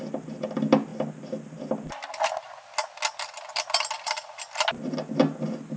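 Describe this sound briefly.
Screwdriver and small metal fittings clicking and ticking as a windscreen washer jet is fastened under a car bonnet.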